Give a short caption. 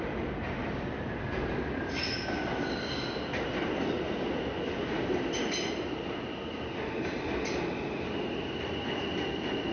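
R160 subway train rolling through an underground station, a steady loud rumble of wheels on rail.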